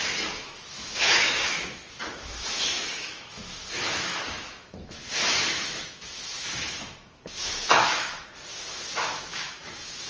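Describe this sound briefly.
Loose lime plaster being picked off a ceiling, with pieces dropping and knocking on the floor.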